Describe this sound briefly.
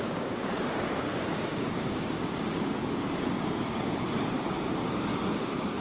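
Ocean surf breaking and washing up a beach.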